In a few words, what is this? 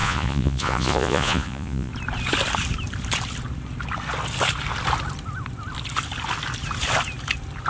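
footsteps in water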